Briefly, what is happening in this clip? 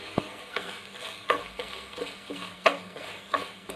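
Wooden spatula stirring and scraping chicken in a thick masala in a kadai, over a light sizzle.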